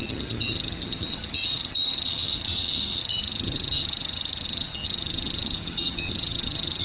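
Arduino breadboard theremin with a 74HC00N chip giving scattered short, high-pitched beeps and chirps, two sharper ones about two seconds in and near the end, over a faint low hum. The circuit is not working properly.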